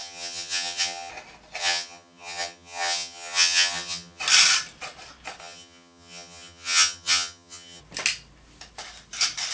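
Miner's safety lamp being handled as its top section is screwed on by hand: irregular light metallic clinks and scrapes, with a longer scrape about halfway through.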